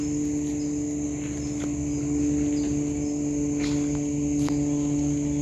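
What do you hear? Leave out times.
Insects trilling steadily in a continuous high chorus, over a steady low hum.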